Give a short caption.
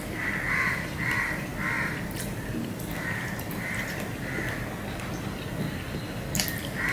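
A bird calling in runs of three or four short, evenly spaced calls.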